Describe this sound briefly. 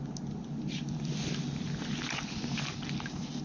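Close handling noises at the water's edge.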